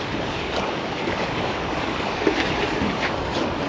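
Steady rush of choppy estuary water washing against the bank on a big high tide, mixed with wind on the microphone.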